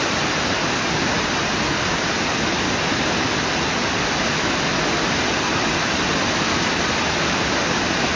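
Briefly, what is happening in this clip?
Steady, unbroken rush of Brooks Falls, whitewater pouring over the rock lip of the waterfall.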